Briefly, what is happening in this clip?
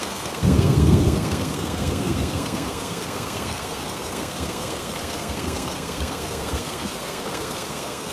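Steady rain falling throughout.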